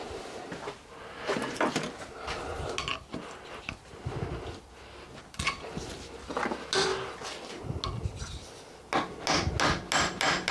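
Scattered knocks and scrapes of steel tools on a metal plate held in a vice. From about eight and a half seconds in comes a quick run of sharp metal taps, about four a second, as a long screwdriver blade is worked into a bone-hard old leather oil seal to dig it out.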